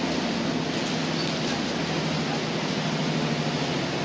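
Steady rushing of wind and water on the open deck of a moving cruise boat, with a low, even engine hum underneath.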